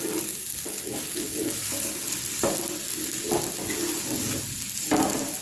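Egg-and-bread omelette sizzling in oil on a nonstick pan while a perforated metal spatula cuts through it, with a few short scraping strokes against the pan.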